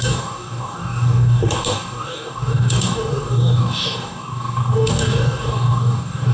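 Computer mouse clicking, four clicks a second or two apart, each a quick double tick of press and release. Under the clicks is a low hum that swells and fades about every second and a half.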